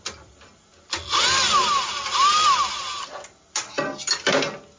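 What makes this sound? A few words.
cordless screwdriver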